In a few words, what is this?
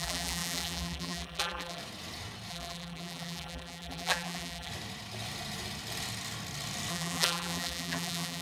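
machine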